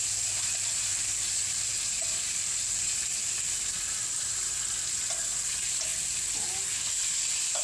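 Thin-cut chicken breasts sizzling steadily as they brown in olive oil in a hot skillet, a constant high hiss of frying.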